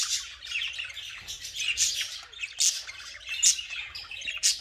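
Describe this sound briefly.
Budgerigar chattering and warbling: a rapid, continuous run of chirps and harsh squawks.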